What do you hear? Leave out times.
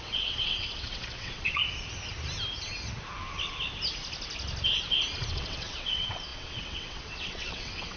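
A mixed morning bird chorus. Many short high chirps, trills and calls overlap throughout, with a few lower slurred whistles now and then.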